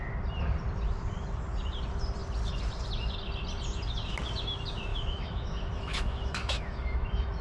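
Songbirds chirping over a low wind rumble on the microphone. A sharp click comes about halfway through, and a few fainter clicks follow a couple of seconds later.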